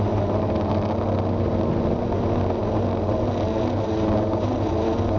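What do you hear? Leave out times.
Quadcopter drone's electric motors and propellers whining, heard loud and close from the camera mounted on it.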